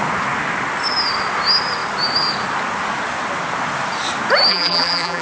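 Rottweiler whining: a few short, thin, high-pitched whines about a second apart, then a quick rising yelp and a longer whine about four seconds in. This is the eager whining of a keen working dog waiting for its next command.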